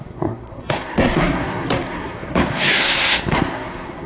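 Fireworks going off: a string of sharp bangs, about seven, with a loud hissing crackle about three seconds in.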